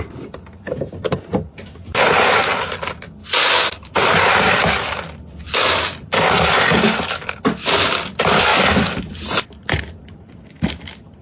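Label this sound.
pouring pellets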